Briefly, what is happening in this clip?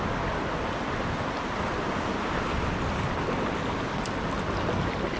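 Steady rush of sea water and wind around a sea kayak on open water, with a few faint ticks of water.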